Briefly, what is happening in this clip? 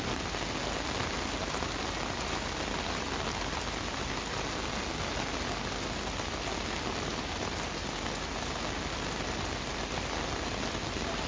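Heavy rain falling steadily, an even, unbroken downpour with no let-up.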